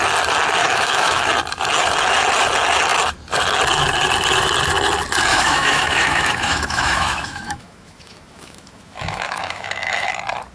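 Geared hand drill cranked by hand, its bit boring into a weathered wooden board: a steady grinding scrape of bit on wood, with two brief breaks, stopping about seven seconds in. A shorter spell of the same sound follows about nine seconds in, then a couple of sharp knocks near the end.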